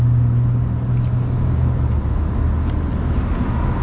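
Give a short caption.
Steady low rumble of road traffic.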